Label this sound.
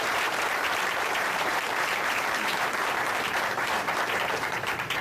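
applause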